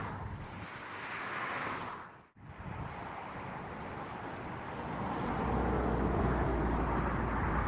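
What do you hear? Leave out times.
Road vehicles passing on a highway.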